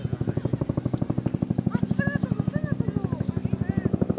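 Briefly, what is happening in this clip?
Bell UH-1H Huey helicopter passing overhead.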